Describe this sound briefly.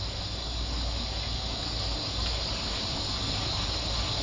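Steady outdoor background noise in a field: a low rumble under a constant high hiss, with a few faint ticks.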